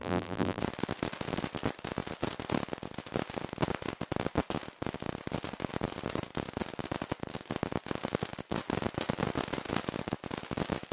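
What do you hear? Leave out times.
Ground fountain firework spraying sparks with dense, continuous crackling.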